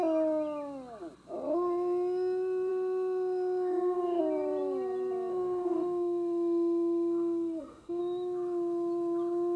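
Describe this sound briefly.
Wolves howling.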